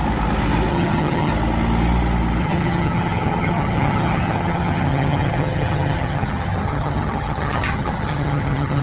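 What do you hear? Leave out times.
Diesel engine of a 1980 International TranStar cabover semi tractor pulling a heavy boat trailer up a ramp, its pitch rising and falling as it revs under load between steadier running.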